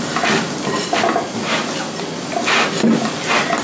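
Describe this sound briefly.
Hands mixing cookie dough in a glass bowl: soft rubbing with scattered knocks and clinks against the glass, the sharpest clink.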